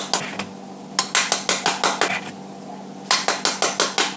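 Eggs tapped repeatedly to crack their shells: quick runs of sharp clicking taps, about seven a second, one run per egg, with short pauses between runs.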